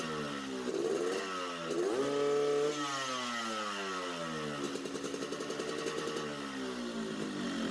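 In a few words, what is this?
motorcycle engine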